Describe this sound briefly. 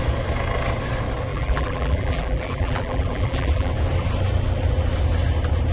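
Steady low motor hum with a faint higher whine from the wheeled robot's drive motors and head servos as it moves.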